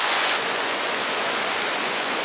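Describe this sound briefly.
Steady rushing hiss of water, as of rain or a stream.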